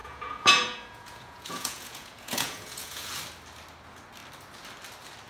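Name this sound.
metal clank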